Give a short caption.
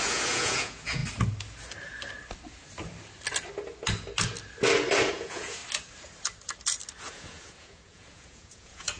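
Valve spring compressor and small steel parts on a Subaru EJ25 SOHC cylinder head: scattered sharp metallic clicks and light taps as valve keepers are knocked loose.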